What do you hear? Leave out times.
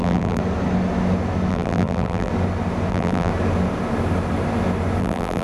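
Irish Rail diesel railcars at a station.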